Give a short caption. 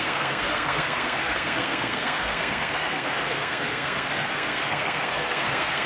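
HO-scale model train running on layout track.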